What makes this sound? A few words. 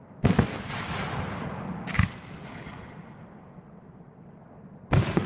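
fireworks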